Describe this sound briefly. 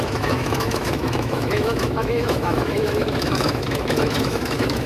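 Battery-powered electric tourist cart driving along a paved path: a steady low rumble of tyres and wind with a faint steady tone over it.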